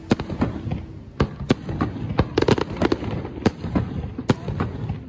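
Aerial firework shells bursting: a dozen or so sharp bangs at irregular intervals, several coming close together around the middle.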